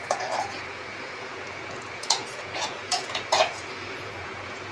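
A steel spoon scraping and clinking against the inside of a stainless-steel mixer-grinder jar as it stirs freshly ground thick green chilli, tomato and garlic paste. There are a handful of short scrapes and taps, spaced unevenly about half a second to a second apart.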